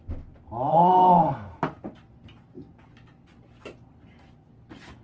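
A woman's drawn-out 'aah' about half a second in, rising then falling in pitch, while eating kalguksu noodles. It is followed by scattered short clicks and smacks of eating and of a spoon or chopsticks against the bowl.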